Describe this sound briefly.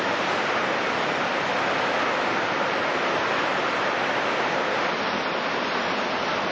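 Steady rushing of a large waterfall, Nevada Fall, heard close up as a loud, even wash of water noise without a break.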